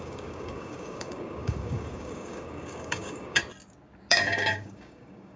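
Dry-roasted whole spices tipped from a plate into a stainless-steel mixer-grinder jar: light ticking of seeds on steel, then a loud ringing metal clank about four and a half seconds in, followed by a couple of single clinks.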